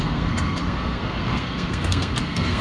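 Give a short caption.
Steady low rumble of street traffic, with faint scattered small clicks of cats crunching dry kibble.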